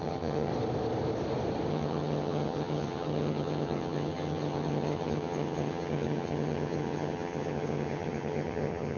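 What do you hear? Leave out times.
A train rolling along the rails.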